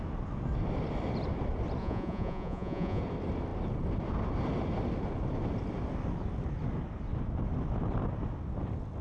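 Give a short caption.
Wind buffeting a body-worn action camera's microphone while riding a bicycle down a city street.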